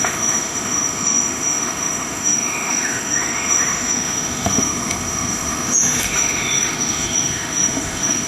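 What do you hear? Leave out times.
Sharp metallic clicks and brief ringing scrapes from a stainless-steel multitool being opened and handled, in two busier spells, over a steady high-pitched whine.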